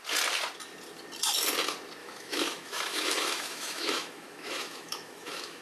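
Kettle-cooked potato chips crunched while chewing, in a string of irregular crisp bursts, with the chip bag rustling as a hand reaches in.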